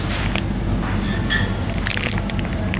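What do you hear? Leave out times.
Irregular crinkling, crackling rustle in uneven bursts, with a few sharp clicks.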